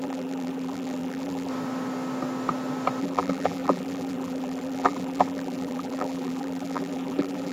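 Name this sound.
electrical hum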